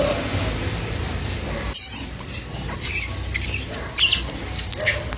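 Wild monkeys squeaking while feeding on papaya: a run of short, high-pitched squeaks, about nine, irregularly spaced, starting about one and a half seconds in.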